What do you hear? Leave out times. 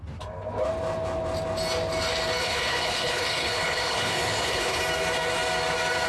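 Bandsaw starting up and running with a steady hum.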